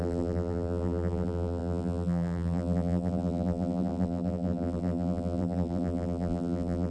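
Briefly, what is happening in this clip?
Motorcycle engine heard from the rider's seat while riding, its pitch climbing as it accelerates and stepping down at gear changes or easing off, several times over, with steady cruising stretches between.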